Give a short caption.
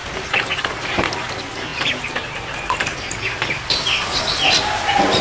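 Ducklings peeping.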